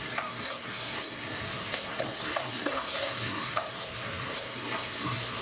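Chicken pieces frying in hot oil in a pan: a steady sizzle, with light clicks and scrapes of stirring.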